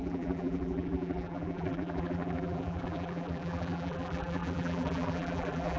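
Bell AH-1 Cobra attack helicopter flying past, its two-bladed main rotor making a rapid, steady thumping over the engine noise.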